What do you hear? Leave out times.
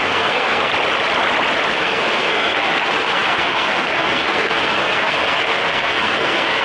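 A small stream's water running steadily, an even rushing sound without breaks.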